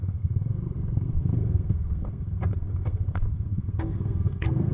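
A Honda XRM underbone motorcycle's small single-cylinder engine running as it rides a rough, rocky dirt trail, with clattering knocks as the bike jolts over the ground.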